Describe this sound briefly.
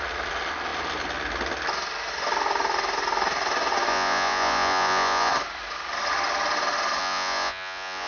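Small wood lathe spinning a wooden spindle while a turning chisel cuts it, a steady scraping hiss of wood being cut away.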